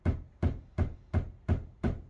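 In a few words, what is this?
knocking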